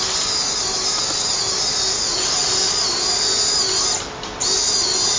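Small electric winch motor on a scale RC tow truck reeling its cable back in: a high, wavering whine that cuts out briefly about four seconds in.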